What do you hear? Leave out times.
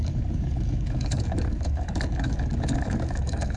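DN iceboat at speed: a loud, steady low rumble of wind and steel runners on lake ice.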